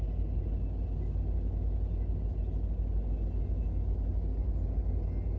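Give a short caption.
Steady low rumble of a vehicle heard from inside its cab, with no change in level.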